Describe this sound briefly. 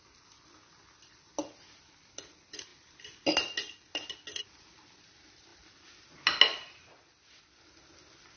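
Grated potato and zucchini mixture sizzling gently in oil in a nonstick frying pan. A metal fork scrapes and taps against the pan several times.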